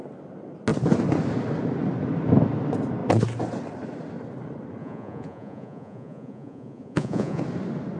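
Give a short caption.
Aerial firework shells fired at close range.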